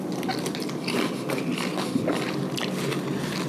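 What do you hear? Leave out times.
Close-miked crunching and chewing as crisp pani puri shells and papdi chaat are bitten and eaten, with many sharp crunches scattered throughout.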